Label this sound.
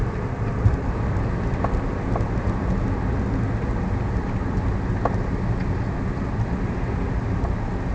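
car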